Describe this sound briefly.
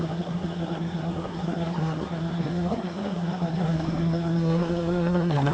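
Quadcopter's four Multistar 2212 brushless motors and 10-inch propellers droning steadily, heard from the camera mounted on the frame.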